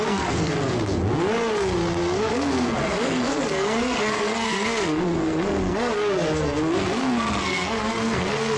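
Sport motorcycle engine revved hard and repeatedly, its pitch swinging up and down every second or so during a smoking rear-tyre burnout and stunt riding, with tyres skidding on the pavement. Very loud.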